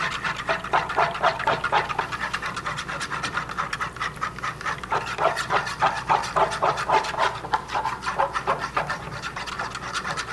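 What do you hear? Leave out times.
Rapid, rhythmic hand whisking in a wooden salad bowl: a utensil ticking and scraping against the wood as olive oil is drizzled in to emulsify and thicken the Caesar dressing.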